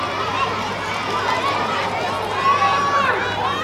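Several players and onlookers shouting and calling out across the field during a flag football play, voices overlapping, loudest a little past the middle.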